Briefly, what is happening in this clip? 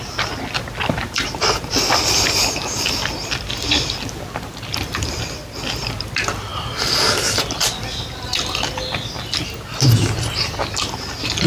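Close-up mouth sounds of a person chewing a mouthful of curried tilapia fish and rice: a string of short, sharp clicks and smacks, with fingers working the food.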